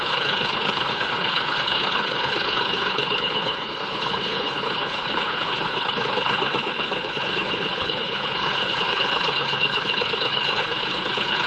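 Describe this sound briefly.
JENZ HEM 593-R truck-mounted drum chipper running under load, chipping poplar logs fed in by its crane.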